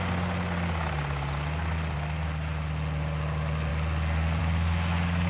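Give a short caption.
Engine and pusher propeller of a weight-shift microlight trike running in flight.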